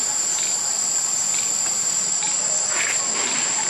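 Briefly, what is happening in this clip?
Steady high-pitched drone of a forest insect chorus.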